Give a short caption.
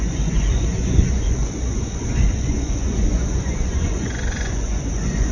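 Insects droning in a steady, high-pitched chorus over a constant low rumble.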